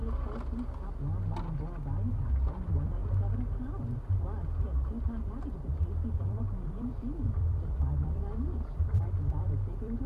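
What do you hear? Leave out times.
Jeep engine running at low revs in first gear as it crawls down a steep muddy trail, heard from inside the cab.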